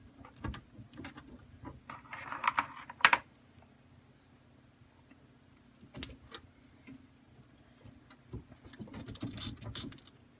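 Jumper-wire connectors being pushed onto 12 V battery terminals and the wires handled: scattered light clicks, with a denser clatter ending in a sharp click about three seconds in, and another spell of fiddly clicking and rustling about eight and a half to nine and a half seconds in.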